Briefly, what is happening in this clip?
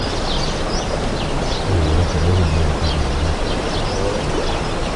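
Fast-flowing river water rushing steadily.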